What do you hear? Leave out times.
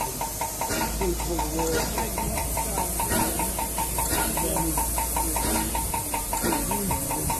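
Steam hissing from a standing USATC S160 2-8-0 steam locomotive.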